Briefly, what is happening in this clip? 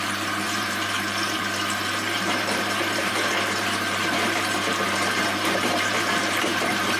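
Hotpoint front-loading washing machine tumbling a wet load, water sloshing in the drum over a steady motor hum.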